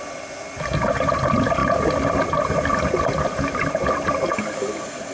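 Scuba diver's exhaled breath bubbling out of the regulator, heard underwater: a gurgling rush of bubbles that starts about half a second in and lasts about four seconds, over a steady hum.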